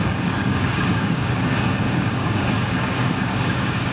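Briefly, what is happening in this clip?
John Deere 9560STS combine harvester running steadily under load while harvesting corn, an even drone of engine and threshing machinery, mixed with a tractor running alongside.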